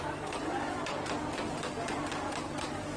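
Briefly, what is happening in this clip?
A metal griddle scraper chopping down through rolled filled pancakes onto a steel griddle.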